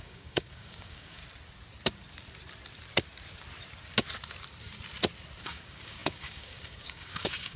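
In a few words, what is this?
knife digging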